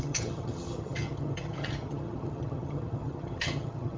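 A few small, sharp clicks of pliers and plastic as wires are worked out of a telephone socket's IDC terminals, over a steady low hum.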